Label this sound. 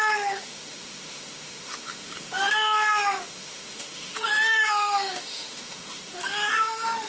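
cat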